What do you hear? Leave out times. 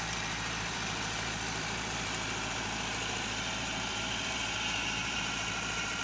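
Iseki 7020A tractor's diesel engine running steadily under load while pulling a disc harrow across a field.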